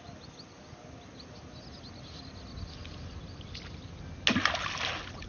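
A single short splash about four and a half seconds in, as a cast fishing line's end lands in the river. Under it a steady low wind rumble, with faint bird chirps in the first half.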